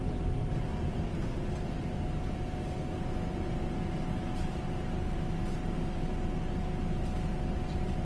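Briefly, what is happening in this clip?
Inside a Scania Citywide LFA articulated CNG bus under way: steady low engine and road rumble with a constant whine.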